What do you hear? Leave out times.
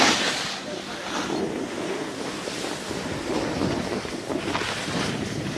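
Wind rushing over the microphone of a camera moving down a ski slope, with edges scraping and swishing over packed snow.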